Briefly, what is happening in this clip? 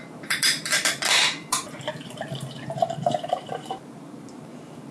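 Glassware knocking and clinking on a wooden table.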